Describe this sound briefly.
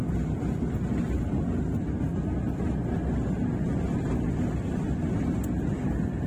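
Cabin sound of an Airbus A350-1000 on its takeoff roll: the Rolls-Royce Trent XWB engines at takeoff thrust and the air rushing past make a loud, steady roar.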